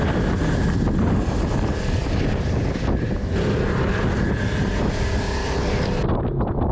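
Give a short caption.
Outboard-powered work boat under way: the motor runs steadily under heavy wind buffeting on the microphone.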